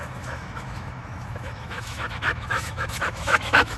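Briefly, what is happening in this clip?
Belgian Malinois dog panting close by.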